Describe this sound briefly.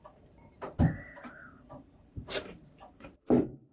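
Scattered knocks and clunks from a plant pot and water container being handled during watering.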